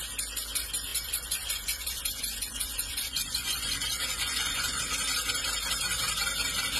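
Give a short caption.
Sand poured by hand onto a steel sheet: a dense, steady crackling hiss of falling grains, with a faint low hum underneath.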